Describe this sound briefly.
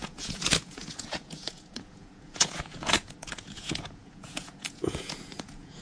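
Thin clear plastic card sleeve crinkling and rustling as trading cards are slid into it: a string of short, irregular crackles.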